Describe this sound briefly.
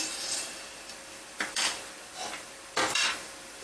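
Small metal screws and a screwdriver being handled while fastening a corner bracket to an aluminium extrusion frame: a few sharp, separate metal clicks and knocks.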